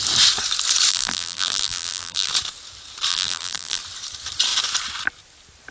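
Footsteps crunching in snow while pushing through dense, snowy branches that scrape against a jacket, in irregular bursts. The crunching and scraping stop suddenly about four and a half seconds in.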